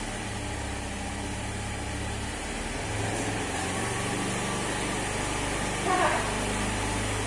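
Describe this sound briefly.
Honda Scoopy 2013 scooter's single-cylinder engine idling steadily while warming up from a cold start, with its speed swelling a little a few times.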